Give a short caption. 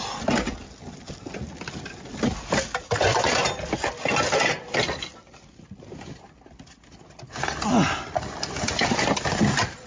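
Rummaging through piles of junk by hand: irregular rustling and clattering of handled objects.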